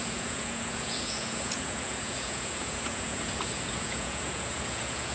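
Steady high-pitched drone of insects, with a few faint clicks.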